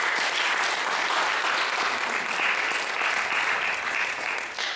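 Audience applauding, the clapping dying away just before the end.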